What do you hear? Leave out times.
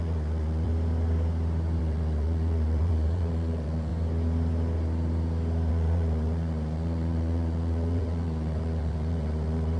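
Cessna 172's four-cylinder piston engine and propeller droning steadily in cruise, heard from inside the cabin as a loud, even low hum.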